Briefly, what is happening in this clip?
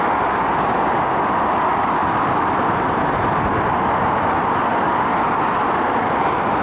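Steady road traffic noise from a busy multi-lane road beside the railway.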